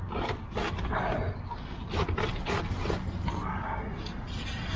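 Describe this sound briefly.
A 12 mm open-end spanner clicking and scraping against a brake caliper bolt as the bolt is worked loose, in a string of irregular sharp clicks.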